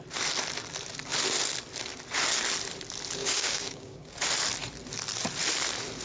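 Footsteps crunching through dry fallen leaves, about one step a second.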